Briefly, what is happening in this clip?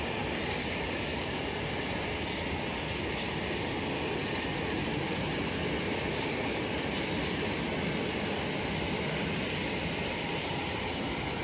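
Freight train of open-top wagons rolling past at speed.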